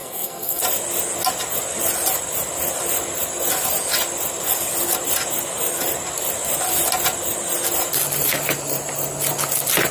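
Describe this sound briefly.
Small knife cutting shallots and chillies on a banana leaf: irregular sharp clicks and taps. Underneath is a steady, high insect chorus.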